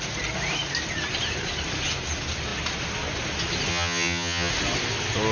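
Caged songbirds chirping now and then over a steady hiss and low hum, with a man's voice starting near the end.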